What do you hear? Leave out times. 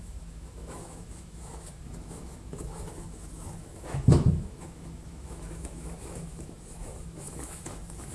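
Hands handling a leather stuffed toy and poking fibre filling into it with a thin stick: faint rustling and scratching, with a few dull thumps as the toy is pressed and set down.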